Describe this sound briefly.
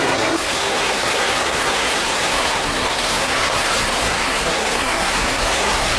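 Water and wind rushing past a moving boat: a loud, even rush with a low rumble of wind buffeting the microphone.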